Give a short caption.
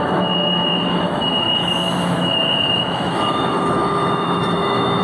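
Electric commuter trains at a station platform: a steady rumble of train running noise and hum.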